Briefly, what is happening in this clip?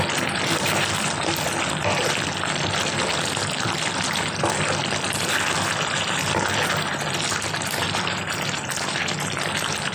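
Sambal sauce bubbling and sizzling in a non-stick wok as a wooden spatula stirs through it: a steady crackle with a few sharper knocks of the spatula.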